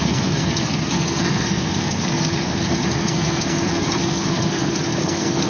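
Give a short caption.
FMWorld combine harvester running as it cuts and threshes rice: a steady engine drone with a constant hum.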